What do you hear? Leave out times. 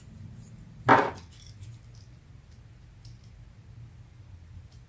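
Light handling of a graphics-card fan shroud and its cable, small plastic clicks and rustles.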